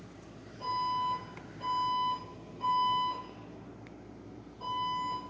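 Building fire alarm sounding a false alarm, beeping in the temporal-three evacuation pattern: three half-second beeps a second apart, a pause, then three more starting near the end.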